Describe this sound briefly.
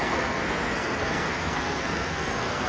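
A flooded jungle river rushing loudly over a rapid, a steady rough roar.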